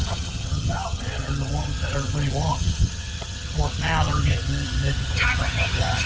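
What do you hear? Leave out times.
Electric motor and propeller of a small radio-controlled Pitts S-1S biplane whining as it flies.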